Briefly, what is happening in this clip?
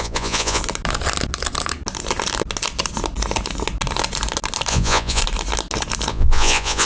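Small clear plastic zip-lock bags crinkling and rustling under the fingers, with sticker labels being peeled off and pressed onto them. The crinkling is dense and runs with only brief pauses.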